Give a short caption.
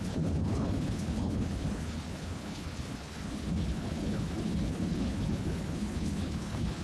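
Steady rain falling on trees and ground, with thunder rolling again and again, each long low rumble swelling and fading.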